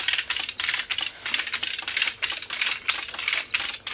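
Manual chain hoist being worked: its ratchet pawl clicks and the chain links clink in a fast, even rhythm of several clicks a second as the hoist takes up the weight of a giant pumpkin.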